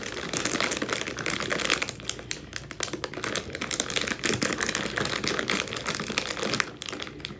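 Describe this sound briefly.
A Lay's India's Magic Masala chip bag crinkling as it is handled, pulled open and rummaged through by hand: dense, irregular crackling with a few sharper crackles.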